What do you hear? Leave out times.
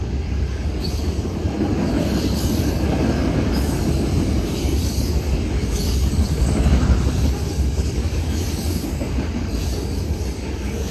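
Freight cars of a Norfolk Southern manifest train rolling past close by: a steady rumble of steel wheels on rail with repeated clacking and short high-pitched wheel squeals.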